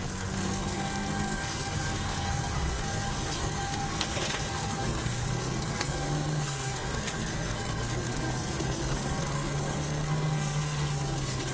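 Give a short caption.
Rally-prepared 1989 Toyota Celica GT4's turbocharged four-cylinder engine driven hard on a special stage, its pitch rising and falling with throttle and gear changes. Loud, dense road and gravel noise and rattling run over it throughout.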